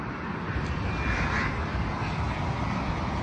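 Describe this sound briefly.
Twin-engine jet airliner passing low overhead on final approach with its landing gear down.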